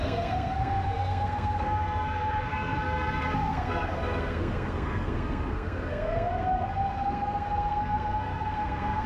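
A siren wailing in slow cycles. It rises in pitch, holds high for a few seconds and falls away about three and a half seconds in, then rises again and falls near the end, over a steady rumble of street traffic.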